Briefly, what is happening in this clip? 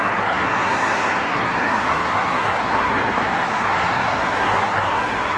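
Steady road traffic noise from cars, vans, trucks and buses on a busy multi-lane city road, engine and tyre noise blending into an even rush.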